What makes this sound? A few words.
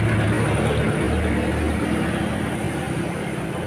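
vehicle engine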